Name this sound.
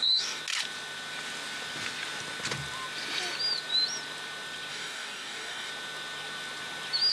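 bird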